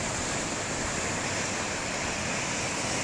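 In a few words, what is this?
water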